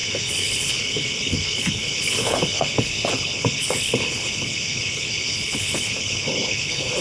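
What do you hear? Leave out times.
A steady chorus of night insects, crickets, chirring high.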